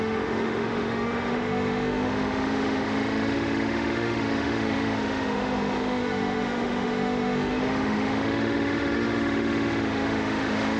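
Motorbike engine running at a steady speed, its pitch drifting slightly up and down.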